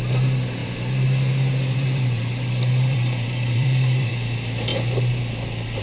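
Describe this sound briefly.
Toyota Tacoma V6 engine pulling at low revs as the truck crawls up a rock ledge in a 99:1 crawl ratio (TacoBox single low). The engine note rises and falls in level several times.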